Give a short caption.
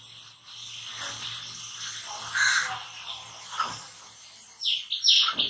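Chalk scraping on a blackboard as lines are drawn.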